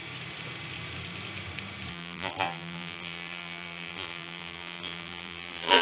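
Ghee sizzling on a piece of red-hot charcoal in a small steel bowl set among tandoori chicken in a wok, a steady hiss with small crackles, the charcoal-smoking step. A light metal clink about two and a half seconds in, and two loud metal clanks near the end.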